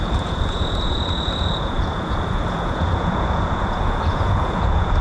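Steady high-pitched insect trill, briefly a little louder about a second in, over a low rumble.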